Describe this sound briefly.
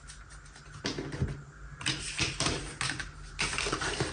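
Tarot cards handled on a tabletop.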